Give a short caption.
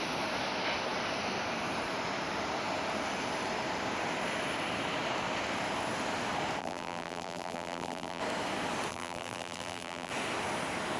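Jet airliner engines heard across the airfield: a steady, continuous rush with a faint steady whine under it.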